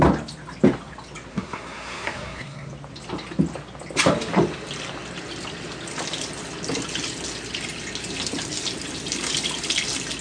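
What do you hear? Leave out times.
Water from a hand-held hose sprayer rinsing a wet dog in a tub, with a steady splashing hiss and dripping.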